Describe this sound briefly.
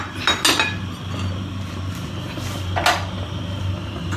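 Kitchen utensils clattering: scattered sharp knocks of metal tongs and cookware as bacon is turned in a frying pan.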